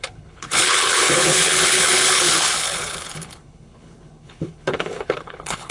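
Cordless power tool spinning a 10 mm socket for about three seconds to back out a transmission fluid pan bolt, its motor winding down at the end. A few short metallic clicks and knocks follow near the end.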